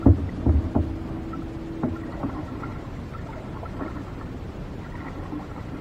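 A few soft knocks of a paddle against the hull of a small paddled boat in the first two seconds, then near quiet on the water.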